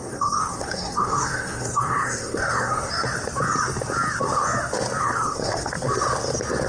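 Crows cawing in a long run of short calls, two or three a second, with soft clicks from hands mixing cauliflower florets in a steel bowl in the second half.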